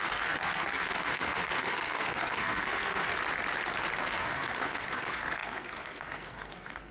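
Audience applauding: many people clapping together, dying away over the last two seconds or so.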